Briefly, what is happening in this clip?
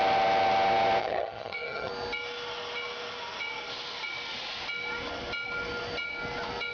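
Chime steam whistle of steam locomotive Ohio Central 1293 blowing two long blasts.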